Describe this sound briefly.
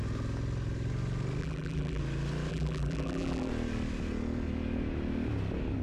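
Honda Africa Twin CRF1100 DCT's parallel-twin engine running loud and close, its note rising and falling as the bike is ridden off-road.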